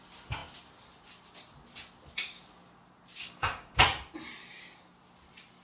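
A few short knocks and clatters, like things being set down or handled, with the loudest two close together about four seconds in.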